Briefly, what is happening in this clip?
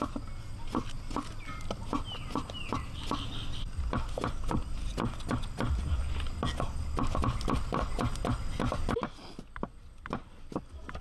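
Knife chopping on a wooden cutting board.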